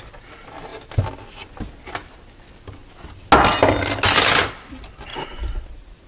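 Dual CS 607 turntable's plastic housing clattering as it is turned over and set down on a wooden bench: a few faint knocks, then a loud rattling clatter in two quick bursts about three and a half seconds in.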